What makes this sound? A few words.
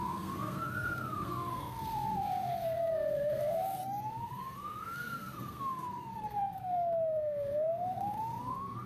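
siren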